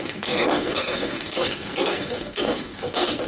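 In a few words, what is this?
stir-frying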